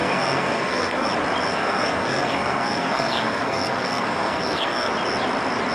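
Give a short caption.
Distant freight train rolling past.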